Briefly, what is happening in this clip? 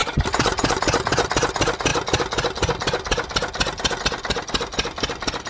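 Field Marshal single-cylinder stationary diesel engine running steadily under load, driving an irrigation water pump, with a fast, even train of firing beats.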